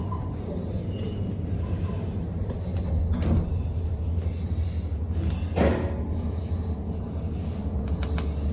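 A steady low rumble with a few short knocks, the loudest about five and a half seconds in.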